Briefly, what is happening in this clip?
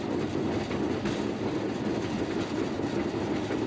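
Amusement-park ride train running steadily along its elevated track, heard from on board, with a couple of brief knocks from the cars along the way.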